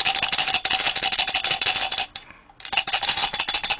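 Small chocolate balls rattling inside a ball-shaped container shaken hard and fast, with a brief stop a little over halfway through before the shaking resumes. The chocolates are stuck and won't come out, caught on the broken chocolate stick.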